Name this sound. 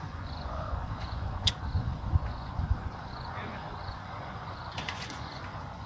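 ambience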